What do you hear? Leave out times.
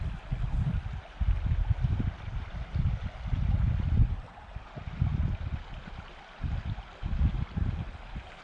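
Wind buffeting the microphone in gusts over a running stream.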